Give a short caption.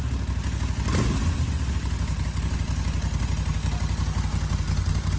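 2017 Moto Guzzi V7 III Special's air-cooled transverse V-twin idling through Mistral short slip-on silencers, probably with their dB-killer baffles still fitted.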